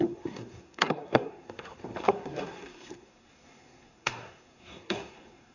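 Sharp knocks and handling noise from cables and a cardboard box being moved about, about six distinct knocks with rustling between.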